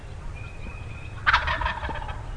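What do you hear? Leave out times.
A hunter's turkey call yelping in two quick runs of loud, evenly spaced notes.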